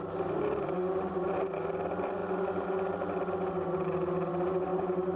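DJI Phantom quadcopter's motors and propellers buzzing steadily, with a brief dip in pitch about half a second in as the throttle shifts.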